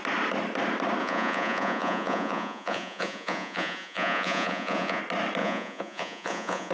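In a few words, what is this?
hammer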